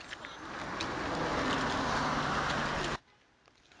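A motor vehicle's engine and tyres passing close by, swelling over about a second to a loud, steady rush, then cutting off suddenly.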